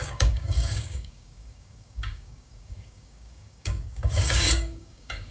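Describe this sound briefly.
Metal ladle scraping and rubbing against the inside of a stainless yukihira saucepan in several separate scrapes while skimming scum off a simmering broth.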